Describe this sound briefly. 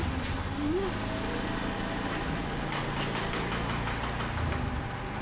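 Steady low mechanical hum.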